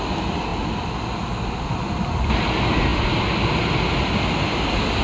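Steady rush of sea surf and wind, with a low rumble of wind on the microphone; it grows a little brighter about two and a half seconds in.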